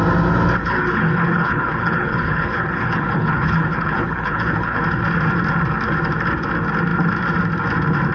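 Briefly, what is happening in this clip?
Case IH tractor engine running steadily as it pulls a Kuhn Knight feed mixer wagon along the bunk, with the wagon's mixer and discharge conveyor running as ground hay ration pours into the bunk.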